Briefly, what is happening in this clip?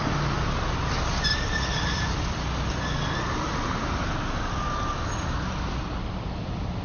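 Dense city road traffic heard from a bicycle: a steady rumble of engines and tyres.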